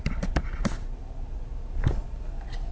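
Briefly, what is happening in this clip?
Stylus writing on a tablet screen.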